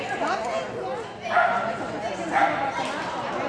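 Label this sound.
dog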